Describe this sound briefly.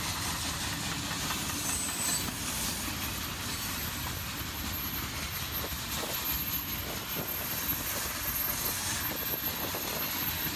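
Freight cars of a manifest train rolling steadily past, with a heavy rumble of steel wheels on rail and scattered clicks over rail joints. A thin, high wheel squeal runs over it.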